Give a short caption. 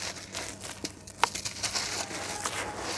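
Hands crushing and crumbling lumps of red clay: a gritty, crunching crackle with many sharp snaps as pieces break apart and grit falls into the basin.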